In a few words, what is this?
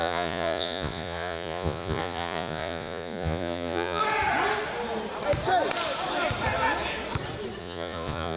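basketball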